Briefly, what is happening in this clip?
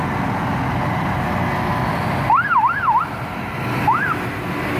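Loram rail grinder train passing close, its diesel engines and wheels giving a loud, steady rumble.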